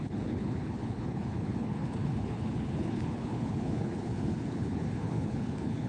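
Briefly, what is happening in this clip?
Steady roar of wind and rough surf on an open beach, with wind rushing on the microphone.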